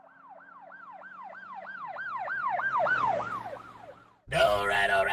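Emergency-vehicle siren on a fast yelp, about three sweeps a second. It grows louder, then fades with its pitch sinking, and is cut off sharply about four and a half seconds in.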